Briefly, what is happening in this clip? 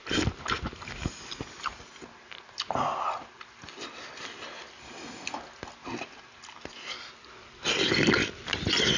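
Mouth sounds of eating soybean paste stew.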